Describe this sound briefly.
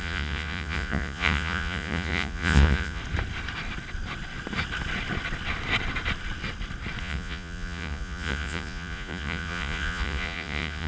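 Mountain bike riding down a rough dirt singletrack: wind buffeting the microphone over the steady rumble and rattle of the tyres and bike on the trail.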